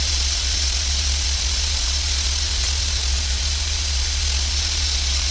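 Steady low hum with a faint hiss: the recording's background noise, with no other sound.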